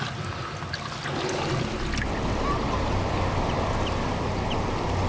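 Water running in a steady splashing flow, with a low hum joining about two seconds in.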